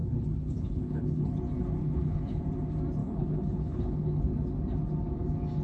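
Inside a Mitsubishi Crystal Mover people-mover car running along its guideway: a steady low rumble from the rubber-tyred running gear, with an even hum of several steady tones from the drive.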